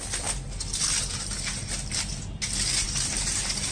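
Aluminium foil wrapper crinkling and crackling irregularly as it is folded back around a burger held in the hands, with a short break about two and a half seconds in.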